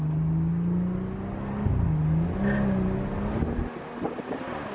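BMW 340i's turbocharged inline-six pulling hard under acceleration. Its note dips about one and a half seconds in as it shifts up, climbs again, then drops away about three and a half seconds in as the throttle is lifted, leaving rough road and drivetrain noise.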